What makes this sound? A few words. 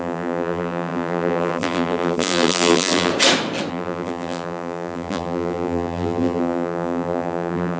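hand tool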